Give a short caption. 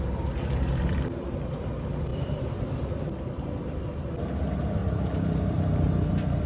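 Steady rushing noise of a gas burner firing under a large aluminium kadai of gravy, with a few light clinks of the metal ladle stirring.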